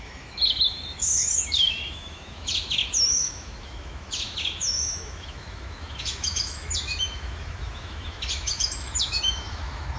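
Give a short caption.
Small songbirds chirping and singing with a continuous run of short, high calls, many sweeping down in pitch.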